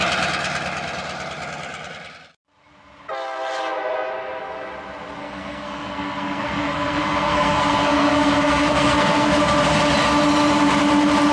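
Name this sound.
freight train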